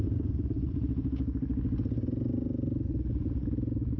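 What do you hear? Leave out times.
Yamaha Timberwolf 250 ATV's single-cylinder four-stroke engine running steadily while riding, its pitch rising and falling a little with the throttle.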